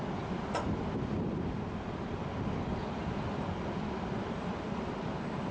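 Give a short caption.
Commuter train standing at a station, its idling diesel locomotive giving a steady rumble.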